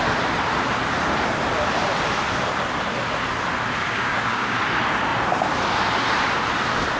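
Road traffic noise: a steady hiss of passing cars that swells and eases, with two short faint beeps about five seconds in.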